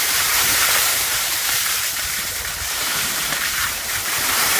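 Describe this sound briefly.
Wind buffeting a handheld camera's microphone and skis hissing over packed snow during a downhill run: a steady rush that swells and eases a little.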